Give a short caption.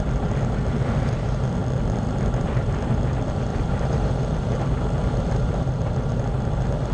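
Steady low rumble of wind buffeting the microphone of a bicycle-mounted camera as the bike coasts downhill at speed, mixed with tyre noise on asphalt.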